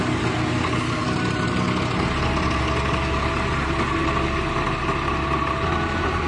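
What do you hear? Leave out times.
Swaraj 744 FE tractor's three-cylinder diesel engine running steadily as it drives a mustard thresher, with the thresher's drum whirring along with it.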